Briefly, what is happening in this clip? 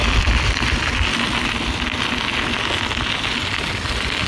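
Bicycle tyres rolling over a gravel path: a steady fine crunching crackle.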